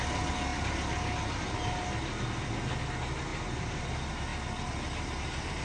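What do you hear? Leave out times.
Diesel engine of a HOWO vacuum tank truck idling steadily with a low rumble.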